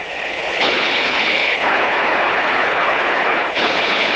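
Steady hiss of fighter-cockpit radio and intercom noise with no voice on it. A brighter layer of static switches on about a second in, drops out near two seconds, and comes back near the end, as radios are keyed.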